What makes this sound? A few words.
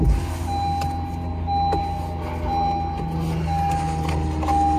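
car chime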